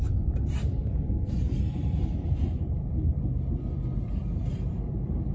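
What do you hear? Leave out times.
Low, steady rumble of diesel switcher locomotives rolling past with a covered hopper car, heard through the glass from inside a car, with a few faint clicks and one short knock.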